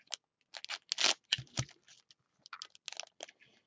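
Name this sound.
card packs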